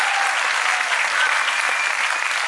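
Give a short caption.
Audience applauding steadily, with a few voices heard over the clapping.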